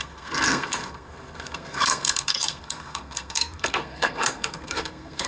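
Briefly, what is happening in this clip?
Clicks and light taps of metal bolts and springs being handled and fitted by hand into 3D-printed plastic parts, in scattered bunches of quick clicks.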